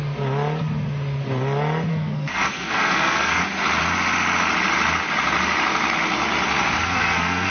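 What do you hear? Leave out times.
Off-road 4x4 engines working in mud, over three clips.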